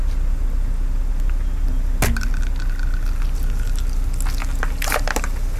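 Plastic tube of slime cracking under a slowly rolling car tyre: one sharp crack about two seconds in, then a cluster of snapping cracks around five seconds as the tube splits and the slime squeezes out, over the low rumble of the car.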